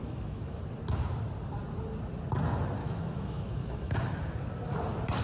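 A volleyball being struck back and forth in a rally, four sharp hits about a second and a half apart, echoing around the hall. A thin high tone starts near the end.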